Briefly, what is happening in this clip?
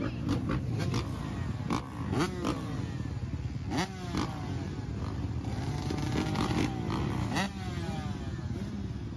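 Several motocross dirt bikes riding, their engines revving up and down through the gears and overlapping one another. Short knocks and clatter run through it.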